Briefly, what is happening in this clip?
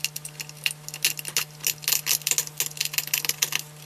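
Old hardened glue being scraped and picked off a vintage radio amplifier's circuit board with a small hand tool: irregular clusters of small clicks and scratches, with short pauses between them.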